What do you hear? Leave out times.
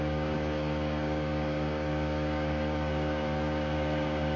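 Outboard motor running steadily at cruising speed, a constant droning hum with a steady pitch.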